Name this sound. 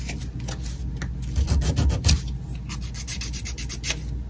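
nail buffer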